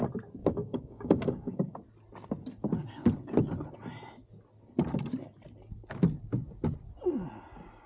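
Irregular knocks and thumps on a plastic fishing kayak as a freshly caught bass is handled on the deck: a dozen or more sharp, uneven strikes spread over several seconds.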